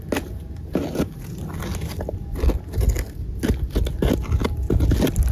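Fingers scraping and digging through dry, loose soil: a run of irregular gritty crunches that grows busier and louder from about two and a half seconds in.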